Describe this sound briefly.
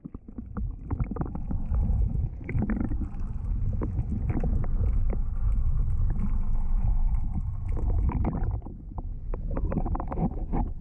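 Sea water sloshing and gurgling around a GoPro camera as it is dipped in and out of the water, with a steady low rumble.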